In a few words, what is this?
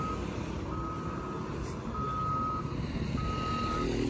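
reversing alarm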